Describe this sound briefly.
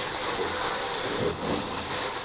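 Taro and potato pieces frying in hot oil in a wok: a steady, high sizzling hiss, with a few light clicks from the spatula stirring them.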